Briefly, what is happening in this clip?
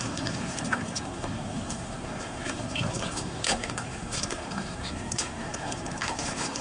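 Raw shell-on shrimp being washed by hand in a ceramic bowl of water.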